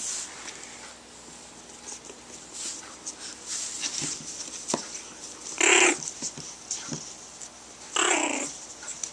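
Dogs playing on a wooden floor: two short, rough growl-barks about five and a half and seven and a half seconds in and a brief rising whine near the end, with small clicks and knocks of paws and claws on the boards.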